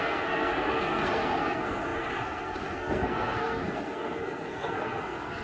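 Sukhoi Superjet 100 airliner in flight, its twin PowerJet SaM146 turbofan engines making a steady rumble with a faint steady hum running through it.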